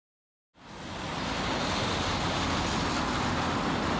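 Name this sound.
traffic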